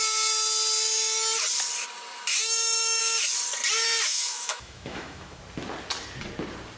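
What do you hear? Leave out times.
Electric jigsaw cutting through MDF with a steady, high motor whine.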